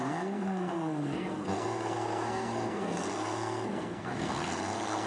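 Demolition derby mini truck engines revving hard, the pitch rising and falling, then held at a steady high note from about one and a half seconds in while the trucks push against each other.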